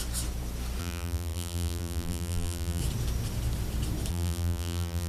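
Light Petal Pink Stampin' Blends alcohol marker scratching faintly across cardstock in many short strokes, filling in and saturating the paper with ink.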